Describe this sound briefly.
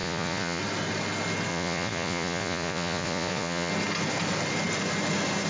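Extec C10 mobile jaw crusher running while crushing concrete rubble: a steady diesel drone under the rattle and hiss of crushed rubble pouring off the conveyor onto the pile, with scattered sharp knocks of stone.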